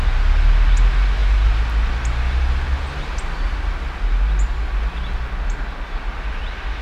all the mornings of the ... - mar 27 2013 wed